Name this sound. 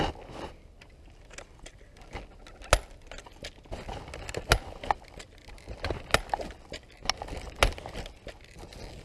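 pellet gun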